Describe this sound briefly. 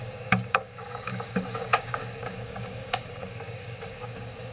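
Fishing boat's engine running steadily at idle, with scattered sharp knocks and clatters on the deck.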